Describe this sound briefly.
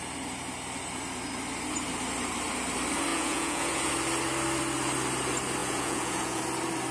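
Hamm HD 99 tandem road roller's diesel engine running steadily while it works, with a low drone.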